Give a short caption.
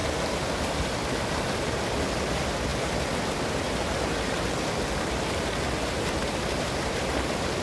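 Fountain's arcing water jets splashing steadily into the pool.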